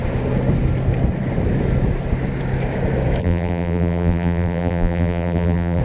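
Bass boat's outboard motor running at speed, a steady low drone under heavy wind noise on the microphone.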